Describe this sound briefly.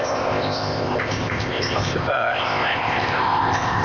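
Basketball game sounds in a gym: a ball bouncing on the hardwood court amid a steady hubbub of players' and spectators' voices, echoing in the large hall.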